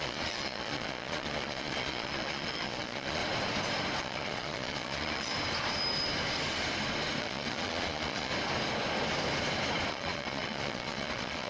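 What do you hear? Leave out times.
KiwiRail freight train of container wagons rolling past: a steady rumble of steel wheels on rail, with thin high wheel-squeal tones and scattered metallic clanks.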